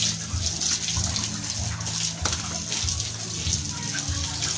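Garden hose spraying a stream of water over piglets, a steady hiss of running and splashing water.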